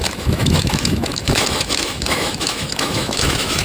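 Running footsteps on a woodland floor of dirt and leaf litter, a quick run of thuds a few strides a second.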